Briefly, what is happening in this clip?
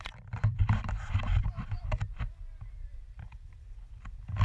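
Wind buffeting and handling knocks on an action camera's microphone as the camera is swung around: a low uneven rumble broken by many sharp bumps.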